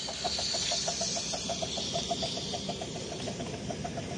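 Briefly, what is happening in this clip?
Miniature live-steam park-railway locomotive passing with its passenger train.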